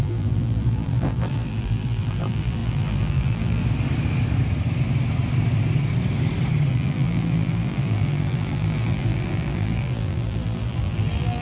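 Motorcycle engine of a motorized becak (motorcycle with a sidecar cab) running steadily under way, heard from inside the cab, with road noise.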